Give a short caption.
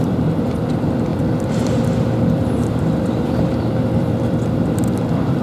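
Steady low machine hum with a constant held tone.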